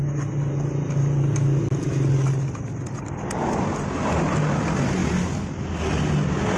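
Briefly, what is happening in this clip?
A thread tap being worked back and forth by hand in a damaged exhaust-mount bolt hole, chasing the worn threads.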